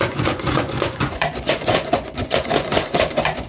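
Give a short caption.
1890s Chicago No. 1 typewriter being typed on fast: a rapid run of sharp clicks as its hammer strikes the paper against the rotating cylindrical type element. The typing is broken by a few short pauses.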